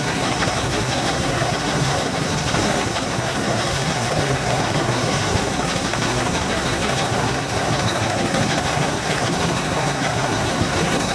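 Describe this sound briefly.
Steam donkey engine.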